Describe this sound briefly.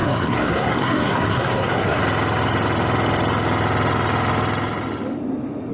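Engine of a weapons-loader lift truck running steadily with a droning hum.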